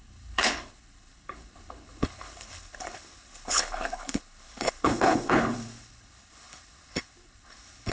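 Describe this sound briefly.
Cardboard phone box and its contents being handled and unpacked: scattered taps, scrapes and knocks of card and plastic.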